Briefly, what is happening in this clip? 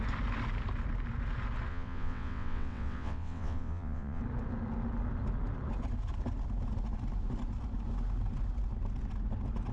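Continuous riding noise from a 48 V, 2500 W electric scooter under way.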